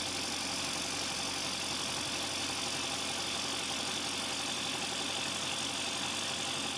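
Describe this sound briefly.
Milling machine face-milling an aluminium bar under coolant spray: a steady hiss of cutting over the even running of the spindle.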